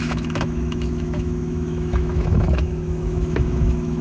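A few faint clicks and light knocks of small loose parts being handled in a car's console tray, over a steady low hum.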